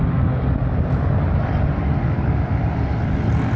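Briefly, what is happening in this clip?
Racing motorcycle engines running at speed around the circuit, a steady low drone.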